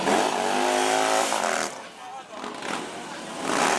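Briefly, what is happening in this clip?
A car doing a burnout donut.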